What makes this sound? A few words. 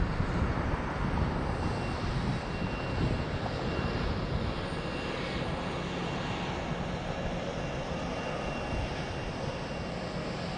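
jet airliner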